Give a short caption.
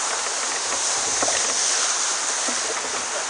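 A boat running through rough, foamy sea: a steady rush and hiss of water and spray.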